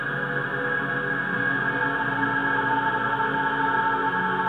Floating Point Float Centre, Pangbourne - Float Tank Hydrophone
Hydrophone recording of the first eleven minutes of an hour-long floating session. Recorded on a SoundDevices SD788T with a matched pair of JRF Hydrophones placed either side of the float tank.
Reading, UK